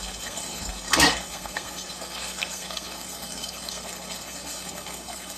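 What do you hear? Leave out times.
A pork chop searing in hot oil in a stainless steel pan, sizzling and crackling steadily.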